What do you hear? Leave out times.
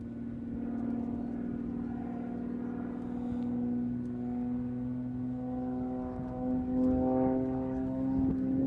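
Propeller-driven aerobatic plane flying overhead, its engine and propeller droning steadily.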